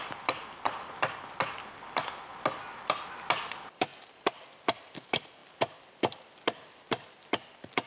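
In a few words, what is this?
hatchet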